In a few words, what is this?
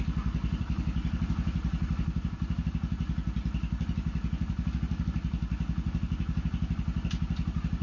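motorcycle engine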